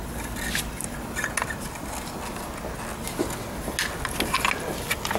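Scattered light clicks and taps of metal brake pads being handled and fitted into a motorcycle's front brake caliper, with a quicker cluster of clicks about three and a half to four and a half seconds in.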